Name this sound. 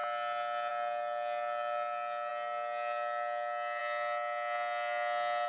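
warning siren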